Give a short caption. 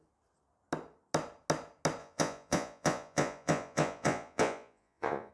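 Claw hammer driving a small nail through a wooden beehive frame's bottom bar into the side bar: three taps to start the nail.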